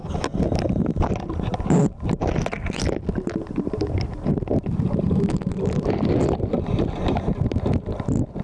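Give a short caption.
Muffled underwater rumble and water movement against a camera held under the surface of a pool, with scattered knocks and scrapes as the camera and a concrete cinder block are handled.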